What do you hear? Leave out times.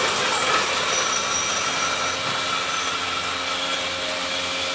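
Electric trains running through a junction of rail points.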